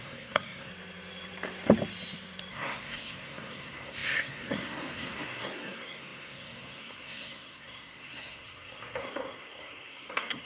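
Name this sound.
nail gun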